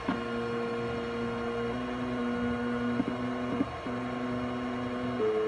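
A couple of clicks, then the P4 progesterone analyzer's scanning mechanism runs as it reads a test strip: a steady motor whine whose pitch steps up and down every second or so.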